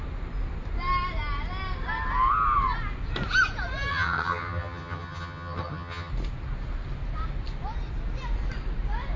Standing next to school, Students in the game area
Please turn up the volume
Binaural recordings, Zoom H4n+ Soundman OKM II